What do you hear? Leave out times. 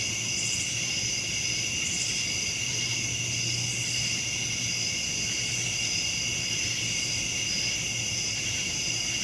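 A night chorus of crickets trilling steadily and high, with short, higher-pitched calls of katydids ("cha chas") coming and going at irregular intervals.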